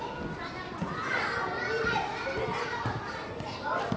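A babble of many children's voices chattering and calling at once, with no single clear speaker.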